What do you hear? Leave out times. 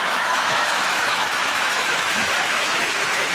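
Studio audience applauding at a steady level.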